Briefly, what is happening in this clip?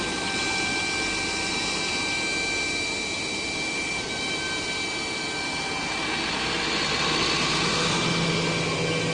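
Large diesel tractors and silage machinery running close by.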